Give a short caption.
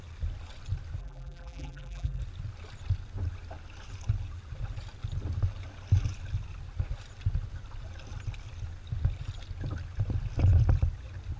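Kayak paddle strokes.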